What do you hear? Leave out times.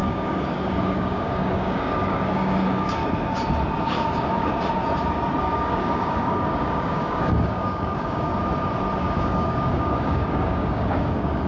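Suburban electric metro train running at speed, heard from inside the carriage.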